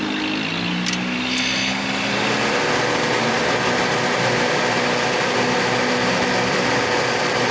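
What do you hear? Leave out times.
Vintage White-Westinghouse dehumidifier starting up with its cover off.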